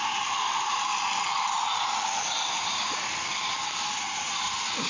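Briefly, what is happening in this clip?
Int'l Express toy train running steadily around its plastic track: a continuous mechanical whir and rattle of its small motor, gears and wheels.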